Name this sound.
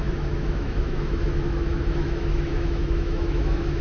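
wrapper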